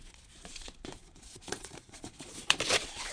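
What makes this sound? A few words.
shrink wrap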